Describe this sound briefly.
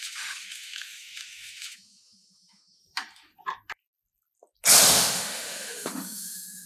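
Sugar syrup for caramel sauce boiling in a small pan with a steady hiss. A few light clicks follow.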